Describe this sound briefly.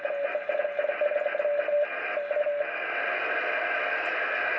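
Amateur radio transceiver receiving the FO-29 satellite downlink: steady receiver hiss with a single CW tone that wavers slightly in pitch.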